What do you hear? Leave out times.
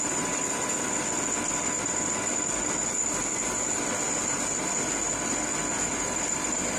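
Gantry crane running steadily as it hoists a stack of concrete railway sleepers, with a constant high whine.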